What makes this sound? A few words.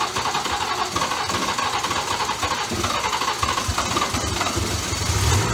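car engine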